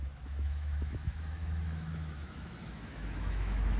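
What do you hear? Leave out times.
A car passing on the road: a low engine hum.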